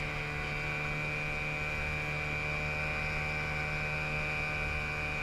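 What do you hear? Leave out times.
Steady machine drone with several constant tones.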